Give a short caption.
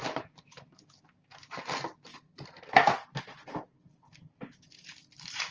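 Trading-card box packaging torn open and crinkled by hand: irregular bursts of tearing and rustling.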